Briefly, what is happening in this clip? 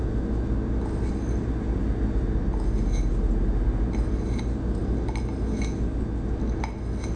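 Glass prep bowls clinking lightly as salt is pinched from a small glass bowl over a large glass mixing bowl of flour: a scattering of short, ringing clinks at uneven intervals, over a steady low hum.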